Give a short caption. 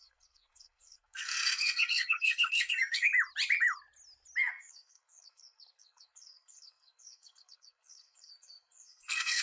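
Poksay mantel (black-throated laughingthrush) singing in four loud bouts of rapid repeated notes.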